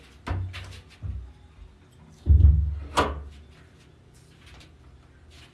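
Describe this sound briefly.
A few dull knocks and thumps.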